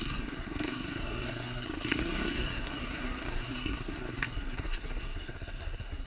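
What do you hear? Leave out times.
Dirt bike engine running, its revs rising and falling, with a few sharp knocks along the way.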